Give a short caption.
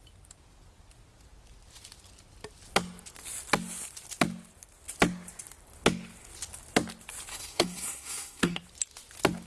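Hatchet chopping into a pine log.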